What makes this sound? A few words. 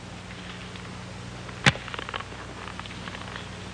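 rifle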